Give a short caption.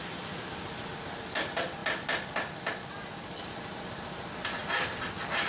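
Sharp knocks like hammer taps, in irregular clusters.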